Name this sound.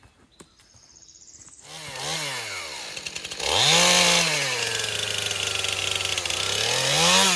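chainsaw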